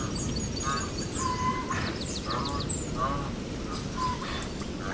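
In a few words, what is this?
animal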